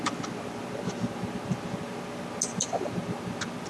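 Computer mouse clicking: a quick pair of sharp clicks a little past halfway, with a few fainter ticks around them.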